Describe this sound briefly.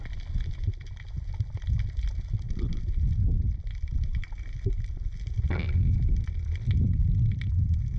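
Underwater sound heard by a camera during a breath-hold dive.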